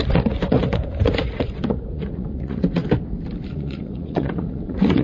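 Handling noises on a plastic fishing kayak: irregular knocks and clatter, a quick flurry in the first second or so, scattered single knocks, and another burst of knocks near the end.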